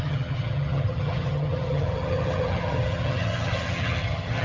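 Race truck's diesel engine droning as it laps the circuit: a steady low drone with an engine note that rises and falls in the middle, and a brief surge of noise near the end.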